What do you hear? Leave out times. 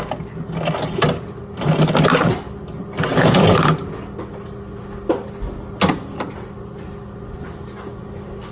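Toy washing machine running.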